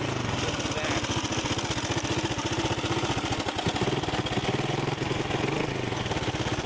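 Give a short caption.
Honda four-wheeler (ATV) engine running as it drives through an icy, muddy puddle.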